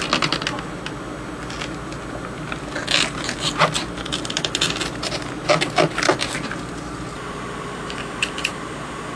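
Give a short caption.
Metal ice cream scoop scraping and clicking against firm ice cream and the tub in several short bursts of sharp clicks and scrapes, over a steady low hum.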